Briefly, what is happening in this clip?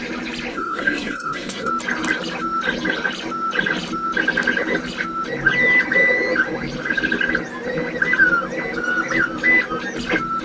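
Stepper motors of a homemade CNC router gantry running as the machine draws with a pencil, their whine starting, stopping and changing pitch with each move over a steady hum.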